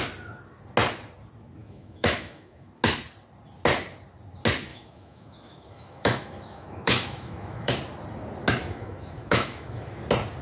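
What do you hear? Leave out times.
Hand tool chopping into a tree trunk.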